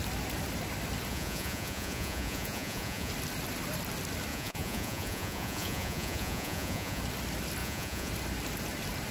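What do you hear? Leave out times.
Swimming pool water splashing and trickling steadily.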